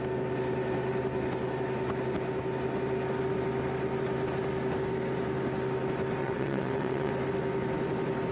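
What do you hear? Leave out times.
Bass boat's outboard motor running steadily at speed under way, a constant engine drone with a held tone and the rush of air and water over the hull.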